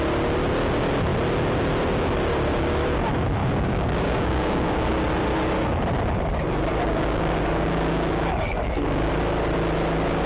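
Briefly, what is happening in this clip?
Go-kart motor heard from the kart itself, loud, its pitch climbing as it accelerates down each straight and dropping back into the corners, several times over.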